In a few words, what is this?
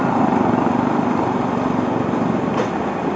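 ambient noise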